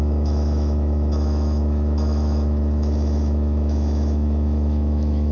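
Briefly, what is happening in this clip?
Eight-box DJ bass speaker stack playing one loud, steady, deep bass tone with a buzzy edge of overtones; it cuts in abruptly.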